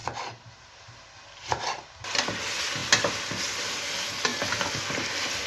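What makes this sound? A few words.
frying vegetables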